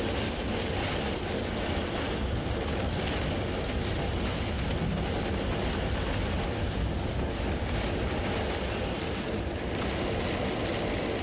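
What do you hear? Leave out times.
Severe thunderstorm: a steady, loud rush of gusting wind and wind-driven heavy rain, with a deep rumble of wind on the microphone.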